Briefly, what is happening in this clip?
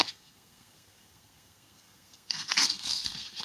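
Glossy pages of an album photobook turned by hand.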